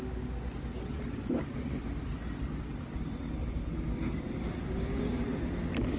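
Scania R tractor unit's diesel engine idling steadily at a standstill, with a small click about one and a half seconds in and a single sharp knock near the end.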